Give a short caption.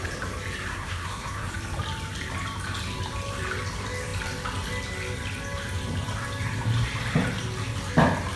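Steady hiss of running water in a hot-spring bath.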